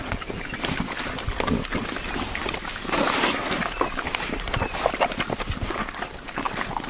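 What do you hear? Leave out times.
Red wattle pigs feeding as a group: a steady run of chewing, smacking and snuffling, full of small crackling clicks.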